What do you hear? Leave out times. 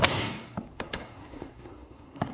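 Interlocking plastic Swisstrax floor tiles being handled and fitted by hand on a concrete floor: sharp plastic clacks and snaps, with a few short scraping swishes as tiles are slid into place.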